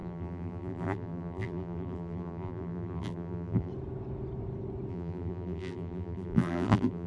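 Plastic bucket handled and set down on concrete: a few light knocks and scrapes, with a louder cluster of knocks about seven seconds in, over a steady low hum.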